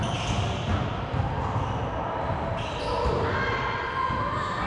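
A basketball being dribbled on a gym floor during a game, with repeated thuds throughout, short high squeaks and players' voices mixed in.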